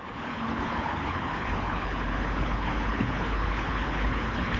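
Steady street traffic noise with a low rumble, fading in quickly at the start.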